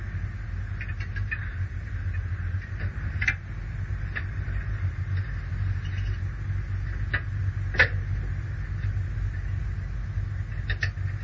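Steady low rumble, with several sharp metallic clanks as the hood of an M939A2 5-ton cargo truck is raised and its retaining bar secured. The loudest clank comes about seven and a half seconds in.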